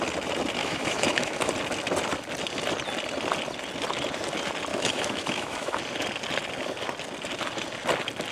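Footsteps crunching on a gravel path, an irregular run of small crunches while walking.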